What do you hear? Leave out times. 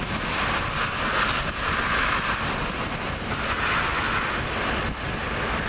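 Wind buffeting the microphone over a steady rushing noise, with no distinct sounds standing out.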